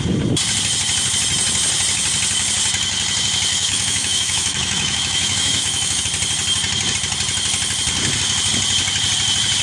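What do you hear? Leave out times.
A stationary engine running and driving a large vertical band saw.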